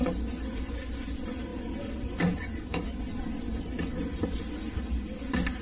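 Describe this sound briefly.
Irregular light clicks and taps as an aluminium heatsink holding a TDA7297 audio amplifier IC is handled against a TV circuit board, over a steady low hum.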